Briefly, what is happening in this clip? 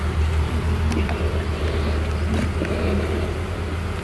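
Honeybee colony buzzing steadily from an open hive box, with a few faint clicks.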